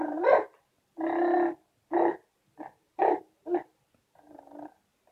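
A baby's voice: a string of about seven short pitched babbles. One near the start slides up in pitch and is the loudest.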